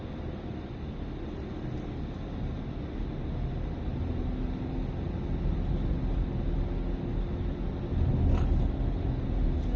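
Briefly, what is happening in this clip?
Car driving on a narrow road, heard from inside the cabin: a steady low rumble of engine and tyres, with a few light knocks scattered through.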